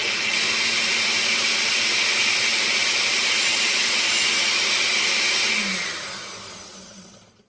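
Countertop blender running at full speed, pureeing onion with water into juice; the motor whine holds steady, then winds down and stops near the end.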